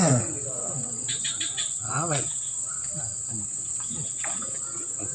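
Steady high-pitched drone of insects, an unbroken shrill hum, with short snatches of men's voices near the start and about two seconds in.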